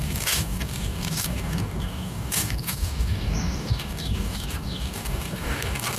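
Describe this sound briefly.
Irregular crackles, rustles and sharp snaps of dry grass and twigs on a forest floor, handled and stepped on close by, a few of them sharper and louder than the rest.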